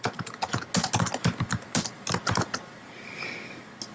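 Computer keyboard typing: a quick, irregular run of keystrokes entering a short line of text, stopping about two-thirds of the way through.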